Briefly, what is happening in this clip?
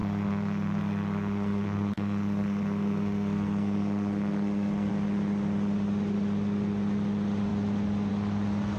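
Camera drone's motors and propellers hovering with a loud, steady hum of several tones.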